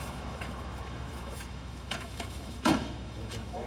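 Fire hose and its fittings handled at a fire engine's pump panel: a few light clicks, then one sharp knock just before three seconds in.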